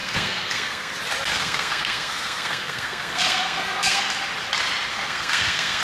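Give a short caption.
Ice hockey play: skates scraping on the ice, with irregular sharp knocks of pucks and sticks striking and bodies hitting the boards.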